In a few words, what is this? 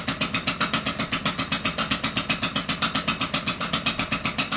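hot-bulb engine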